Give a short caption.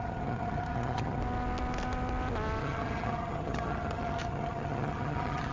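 Motorcycle engine running under way, with wind rumble.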